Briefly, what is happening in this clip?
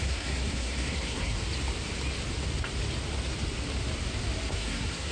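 Steady wind buffeting the microphone and hissing through grass and leaves.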